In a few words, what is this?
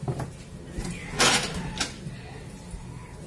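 pressure cooker lid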